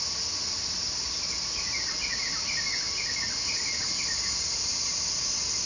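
Higurashi (evening cicadas) calling in a steady, high, shimmering chorus. From about one and a half seconds in, a quick run of short falling notes at a lower pitch sounds for about three seconds over the chorus.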